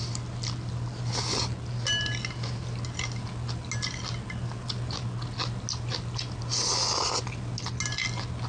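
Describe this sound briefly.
Close-up eating sounds of someone eating instant ramen with chopsticks: wet chewing and small clicks, with three longer slurps of noodles spread through. A steady low hum runs underneath.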